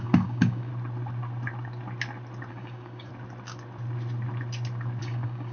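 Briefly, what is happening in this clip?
Soft tofu stew bubbling and popping in a pot over a Samsung The Plate induction hob, which gives a steady low hum.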